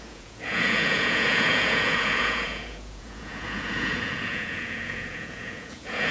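A woman breathing deeply and audibly into a close microphone during slow, controlled leg circles: three long breaths, the first and last loudest.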